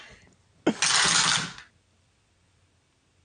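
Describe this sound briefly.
Dice rolling and rattling on a table.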